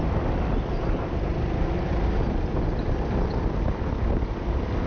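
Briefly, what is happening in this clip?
Go-kart running at racing speed, heard from a camera mounted on the kart: a steady motor note that rises and falls through the corners over a heavy rumble of vibration.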